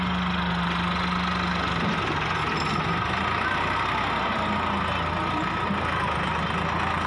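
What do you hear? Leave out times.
Massey Ferguson 375 diesel tractor engines working under load.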